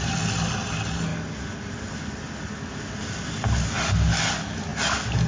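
Sugar poured into milk in a metal saucepan, then a spatula stirring the milk and scraping the pot, with a louder stretch of stirring and a few light knocks from about three and a half seconds in.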